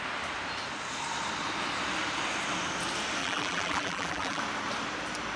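Steady road traffic noise: an even rushing sound with a faint low hum coming in about one and a half seconds in.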